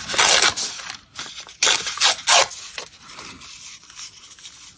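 Paper tearing in a few short, loud rips within the first three seconds, then faint rustling as the piece is handled and pressed onto the collage page.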